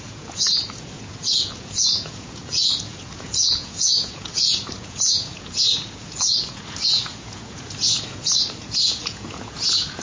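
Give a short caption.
Shetland sheepdog licking a hard lollipop.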